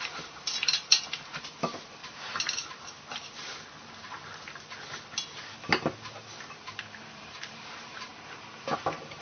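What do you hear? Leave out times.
Hands handling food on a metal tray: irregular soft rustles and light clicks as pinches of grated carrot are pressed into hollowed red kamber peppers. About ten short sounds come at uneven intervals.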